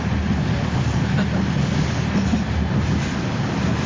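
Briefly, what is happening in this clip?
Tram running along its rails, heard from inside the car: a steady low rumble of wheels and running gear.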